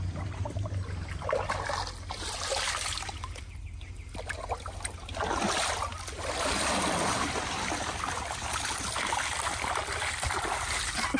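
Lake water splashing and sloshing in several spells as a carp is lowered from a floating sling in the margin and swims away, with a few sharp knocks near the end.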